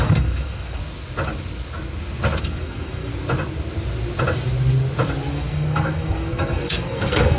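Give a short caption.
Seibu 4000 series electric train pulling away, heard inside the car: rumble with scattered clunks and knocks from the equipment and running gear as it starts to move.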